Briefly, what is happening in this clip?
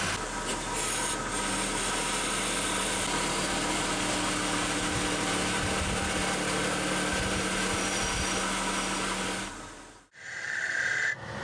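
Workshop tool sounds in several cuts.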